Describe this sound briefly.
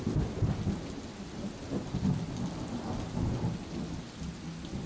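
Thunderstorm: steady rain.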